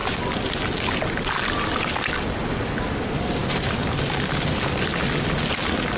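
A wet sand-and-charcoal block crumbling in the hands, its crumbs and grains pattering and splashing into shallow water. Many small crackles, with one louder snap about two seconds in.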